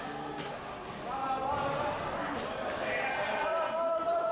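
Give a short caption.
Basketball bouncing and being dribbled on a sports-hall floor, with sneakers squeaking and players talking and calling out, echoing in the hall.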